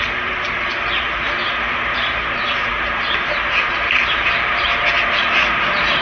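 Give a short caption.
Many small birds chirping, short scattered calls over a steady outdoor background hiss.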